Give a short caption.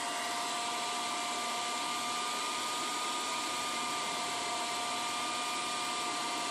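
Food processor motor running steadily with a whine, its blade cutting cold butter and flour into crumbly pie pastry dough as water is added.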